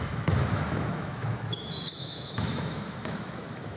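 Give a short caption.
Basketball being dribbled and bouncing on a hardwood gym court, with players' footsteps and several short, high-pitched sneaker squeaks.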